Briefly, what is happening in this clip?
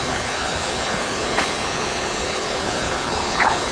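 A steady buzzing hum made of many fine tones, with two brief high blips.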